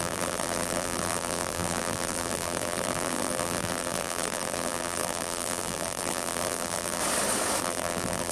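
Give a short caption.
Medical helicopter running on the ground with its rotors turning: steady rotor and turbine noise with a high whine.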